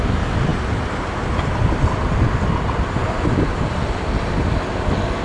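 Steady outdoor noise: wind buffeting the microphone over a low rumble of road traffic.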